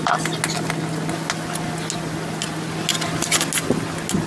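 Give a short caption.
Kitchen knife chopping okra and long beans on a wooden cutting board.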